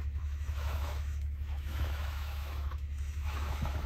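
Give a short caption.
Irregular scratching and rustling of a long-haired Chinese crested dog's coat against a shaggy blanket and cushion as it is scratched and rubs itself, over a steady low hum.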